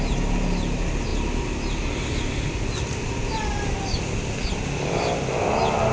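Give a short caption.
Village chickens.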